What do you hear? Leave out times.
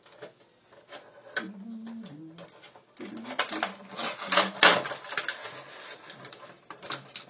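Cardboard Funko Pop window box and its plastic packaging being handled.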